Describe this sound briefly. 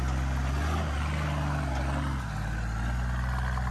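Diesel Toyota Land Cruiser engine labouring up a steep rocky hill in low range, its note rising and falling as the driver works the throttle over the rocks.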